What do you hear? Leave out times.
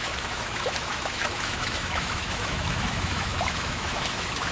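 Heavy thunderstorm rain falling steadily.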